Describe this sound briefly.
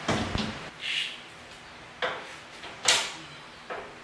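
Homemade metal-framed cab door being fitted onto the front of a Terex PT30 compact track loader: a series of sharp clanks and knocks.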